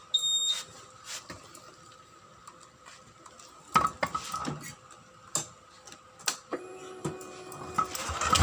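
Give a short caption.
Light clicks and knocks of hands working on the scooter's plastic rear panels.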